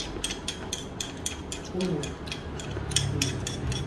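Close-up mouth sounds of someone eating: a quick run of small wet clicks and smacks, about four a second.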